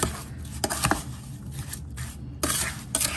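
Wooden spoon stirring diced tomatoes and sugar in a stainless steel saucepan, knocking and scraping against the pan in irregular strokes.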